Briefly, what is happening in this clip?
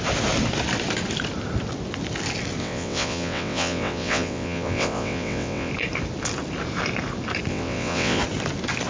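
Close-miked eating of breaded fried food (tonkatsu and fried shrimp).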